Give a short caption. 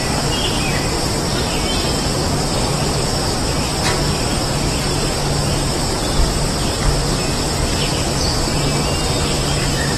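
Steady high-pitched chorus of insects.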